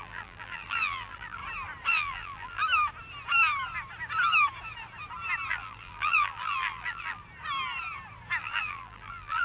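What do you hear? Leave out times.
A flock of gulls calling over one another: many short, falling calls overlap densely without a pause.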